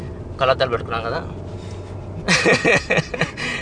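A man's voice in a moving car, with a louder burst of voice about two and a half seconds in, over the steady low drone of the Mahindra Scorpio-N's cabin while driving.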